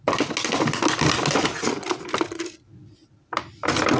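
Hands handling an opened headphone box and its packaging: a dense run of small clicks, taps and crinkles for about two and a half seconds, a short pause, then more near the end.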